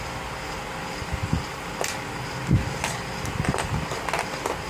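Small plastic Lego pieces clicking and tapping as they are handled and pressed together, with a few soft knocks on the tabletop, at irregular moments.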